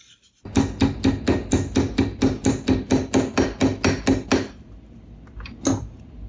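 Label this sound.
hammer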